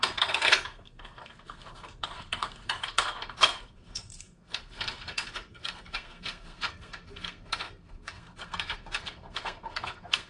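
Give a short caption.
A hand socket ratchet clicking in quick runs as the cylinder head bolts on a Snowbird snowblower engine are backed out, with metal clinks of the loose bolts and tools.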